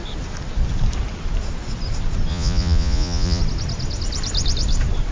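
Low, uneven rumble of wind on the microphone. About two and a half seconds in, a small bird gives a fast trill of high, evenly repeated chirps lasting about two seconds, growing louder toward its end.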